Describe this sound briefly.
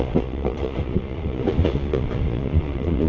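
ICF passenger coaches running at speed: a steady rumble and rush, with the wheels clicking over rail joints throughout.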